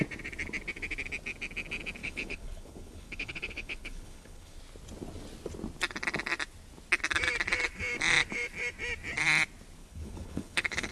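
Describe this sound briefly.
Mallard duck call blown in five runs of quacks and fast feeding chatter, separated by short pauses, to bring in ducks.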